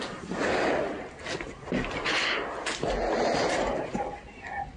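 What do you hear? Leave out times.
Footsteps and scattered knocks and rustles of someone moving through a debris-strewn room, with some quiet, indistinct speech.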